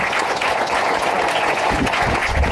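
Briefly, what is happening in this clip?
Audience applauding steadily.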